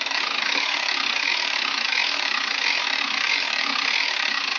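Freeplay wind-up radio's hand crank being turned to wind its clockwork spring: the ratchet and gearing click, a few single clicks at first, then a fast, even clatter for about five seconds that stops near the end.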